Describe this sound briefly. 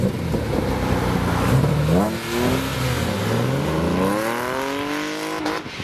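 Ford Focus rally car with a swapped Nissan VR38DETT twin-turbo V6, revving hard and shifting up through the gears again and again.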